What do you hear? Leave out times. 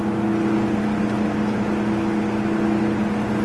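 Acra Leader 17" x 55" heavy-duty engine lathe running with a steady, even hum.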